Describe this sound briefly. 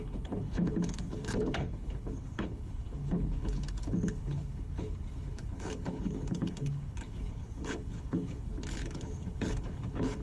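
Hand tools and metal parts clicking and knocking in a Jeep TJ's engine bay as the washer reservoir's bolts are fitted and tightened.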